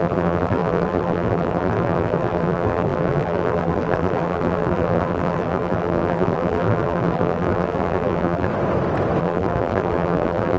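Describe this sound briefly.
Steady, even rushing noise at a constant level, with no breaks or distinct events.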